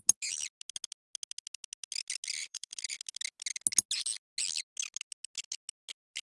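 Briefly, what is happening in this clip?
Swiftlet call sound, the lure recording played at swiftlet houses to draw swiftlets in to roost and nest: a dense, rapid chatter of high twittering chirps broken by many short gaps.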